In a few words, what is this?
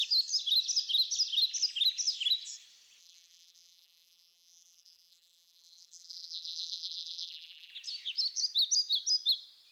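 bird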